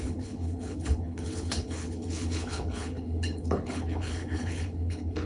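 Cleaver blade sawing through pork spare ribs along the bone on a wooden cutting board: faint, repeated scraping strokes, over a low steady hum.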